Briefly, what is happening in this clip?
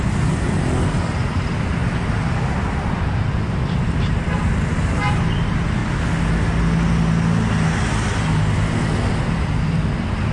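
Steady city traffic and road noise heard from a moving scooter, with a small engine running underneath and other vehicles passing.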